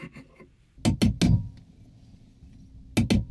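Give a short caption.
Hand woodworking tools working beech.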